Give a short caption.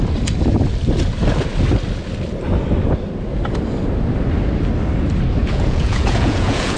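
Wind buffeting the microphone over the wash of the sea against a boat, a steady low rumble.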